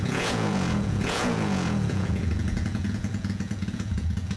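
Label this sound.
motorcycle exhaust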